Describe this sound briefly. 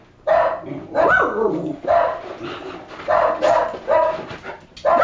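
Pug mix dog barking over and over in short, sharp barks, often several in quick succession with brief pauses between runs: alarm barking at a stranger at the door.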